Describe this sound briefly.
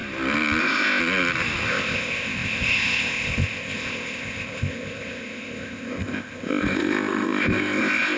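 Honda CRF150R four-stroke single-cylinder dirt bike engine revving up and easing off over and over through the gears on a rough trail. Short knocks come from the bike hitting bumps.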